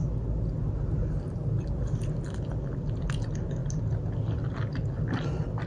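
A person chewing and biting into steamed dumplings (mandu), with scattered small clicks, over a steady low hum.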